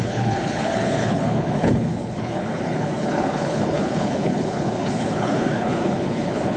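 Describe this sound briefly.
Chiba Urban Monorail Type 0 suspended monorail car running and slowing into a station, heard from inside the car.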